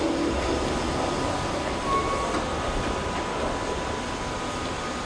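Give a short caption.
Steam locomotive 35 1097 starting a heavy twelve-coach train, its exhaust beating steadily under load.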